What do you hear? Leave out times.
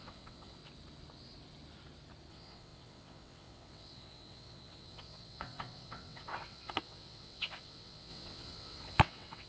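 Basketball bouncing on an asphalt court and striking the hoop: scattered sharp thuds in small clusters, a few of them with a short ringing after. A steady high insect chorus, like crickets, runs underneath.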